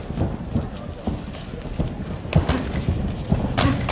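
Irregular thuds and slaps of MMA fighters moving and trading strikes on the cage canvas, a couple of sharper hits in the second half.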